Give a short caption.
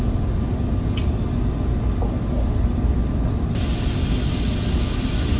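Raw hamburger patties being laid into a hot pan, with a couple of soft knocks.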